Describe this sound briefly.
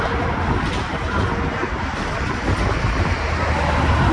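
Steady engine and road noise heard from inside a moving city bus.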